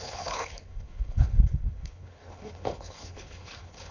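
Hands rustling and handling gear inside a padded fabric carry bag, with a few low thumps about one and a half seconds in and a light click or two later.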